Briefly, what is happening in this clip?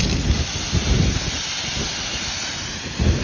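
Handheld mist nozzle on a hose hissing loudly as it sprays a polyphosphate fire-suppressant mist.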